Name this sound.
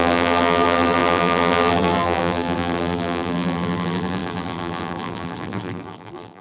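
generator engine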